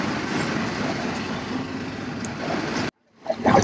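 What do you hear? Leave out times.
Steady boat and water noise while a fish is fought on a rod.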